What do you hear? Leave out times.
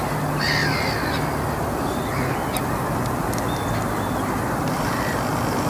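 Many birds calling, short calls repeating and overlapping one another throughout, over a steady low rush of background noise.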